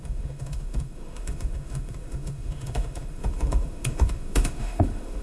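Computer keyboard typing: irregular key clicks as a password is typed, with a couple of louder clicks near the end.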